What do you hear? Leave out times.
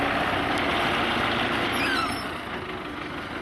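Diesel engine of a wheeled tractor with a front loader, driving along a dirt road.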